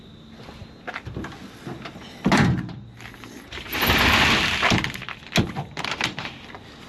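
Pickup tailgate and tonneau cover being worked by hand: a heavy thunk about two seconds in, a sliding rasp about a second later, then a few sharp clicks.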